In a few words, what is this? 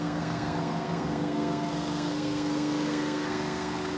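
boat engine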